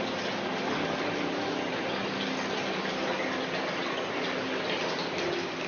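Hot-spring water running steadily into a bath, a continuous splashing pour.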